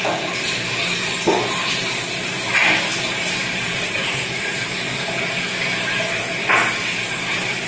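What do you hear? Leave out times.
Steady aquarium water noise from a bubble curtain of air rising in the tank and the filter's flow, with a low hum underneath. A few short louder sounds stand out.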